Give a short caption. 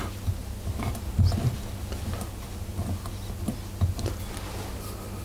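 Hands squeezing and rubbing crumbly biscuit dough in a glass mixing bowl: a soft, irregular patter of rustles with occasional light clicks of fingers against the glass, as the dough is just coming together after the milk has gone in. A faint steady low hum runs underneath.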